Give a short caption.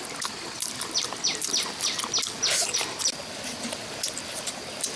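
Close-up eating sounds.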